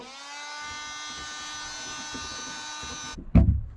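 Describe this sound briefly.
Corded oscillating multi-tool running with a steady high whine, its blade cutting into the fiberglass-and-balsa cored deck in loud, uneven bursts.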